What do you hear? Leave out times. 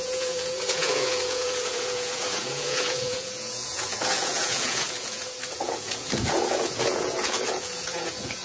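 Aeroswift vacuum cleaner running with a steady motor hum, crackling and rattling as it sucks up a dry crunchy debris mix, with a couple of louder knocks.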